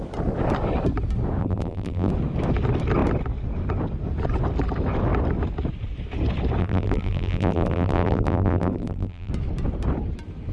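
Wind buffeting the microphone of a camera riding on a mountain bike at speed downhill, mixed with the tyres and frame rattling over a rocky trail. Many small clicks and knocks run through it.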